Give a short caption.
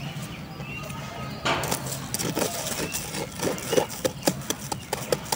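A small hand blade scraping and knocking into loose, sandy soil.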